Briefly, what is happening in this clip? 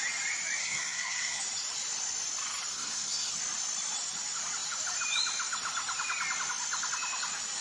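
Outdoor background of birds chirping over a steady, high, evenly pulsing insect-like trill.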